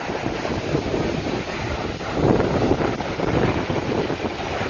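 Small sea waves washing over a pebble beach at the water's edge, mixed with wind buffeting the microphone; the wash swells a couple of times around the middle.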